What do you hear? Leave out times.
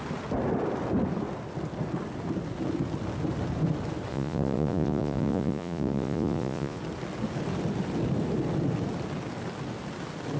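Heavy rain falling steadily on lake water and foliage.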